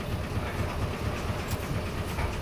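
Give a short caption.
Isuzu KC-LV280N city bus's V8 diesel engine running, heard from inside the bus as a steady low drone.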